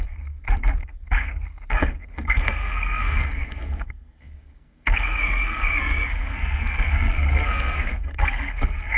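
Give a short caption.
Motor and gears of a radio-controlled truck whining, the pitch rising and falling with the throttle over a low rumble from the ground and wind.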